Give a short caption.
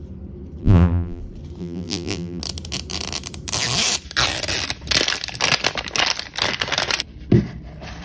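A plastic toy-ball package being unwrapped by hand. A few light taps and two thumps.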